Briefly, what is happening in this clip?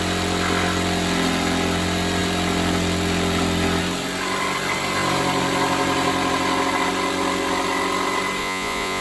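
Makita 4329 orbital-action jigsaw cutting a sink opening in a solid-wood worktop, running steadily throughout.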